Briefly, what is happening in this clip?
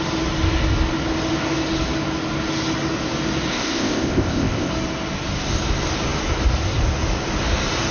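Jet engines of a taxiing Boeing 787-8 (GE GEnx-1B turbofans) at idle thrust: a steady hum with a held droning tone and a thin high whine.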